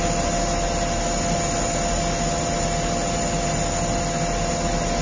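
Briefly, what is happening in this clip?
XCMG QY25K5A truck crane running: a steady machine drone with a constant whine, unchanging throughout.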